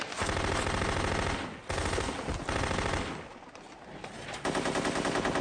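Automatic gunfire in three long bursts of rapid shots: one starting about half a second in and lasting over a second, a second about two seconds in, and a third near the end.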